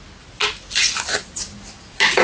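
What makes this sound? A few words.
slime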